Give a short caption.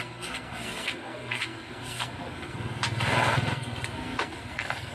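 Scattered knocks and clicks of a plastic TV panel being handled, over a steady low engine hum. A brief swell of noise.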